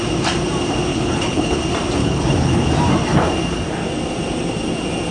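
Steady machinery rumble of a parked airliner and its ground equipment, heard from the jet bridge, with a constant high whine over it. A brief knock sounds about three and a half seconds in.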